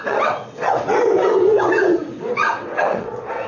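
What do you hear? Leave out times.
Dogs in a shelter kennel block barking over and over in a dense, irregular chorus.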